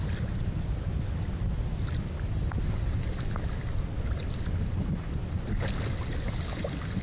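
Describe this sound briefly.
Wind buffeting the microphone, a steady low rumble.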